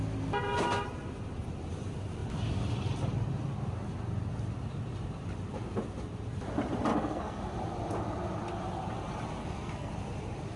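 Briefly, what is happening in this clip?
Lumps of wood charcoal knocking and clattering as they are handled and dropped into a metal bin and grill, over the steady hum of street traffic.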